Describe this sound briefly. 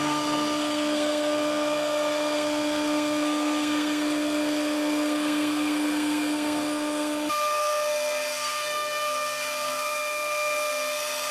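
HTM1325 CNC router spindle motor running at speed, a steady high whine.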